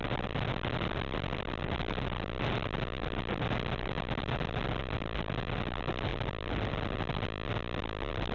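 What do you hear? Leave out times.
Small race car's engine running loud and steady at speed, picked up by a camera mounted on the car's body.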